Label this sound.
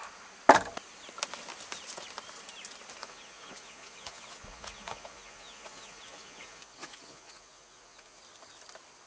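wood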